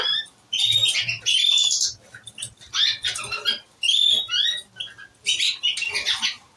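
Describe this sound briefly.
Caged canaries and finches chirping and calling: short, high chirps coming in quick clusters with brief pauses between them.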